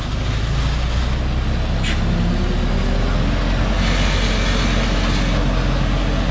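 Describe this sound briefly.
Laden log truck's diesel engine running as it creeps down a steep dirt track.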